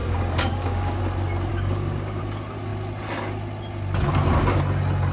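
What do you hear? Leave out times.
Vehicle engine running with a steady low drone.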